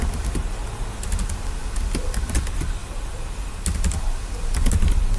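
Typing on a computer keyboard: faint, scattered key clicks at an irregular pace.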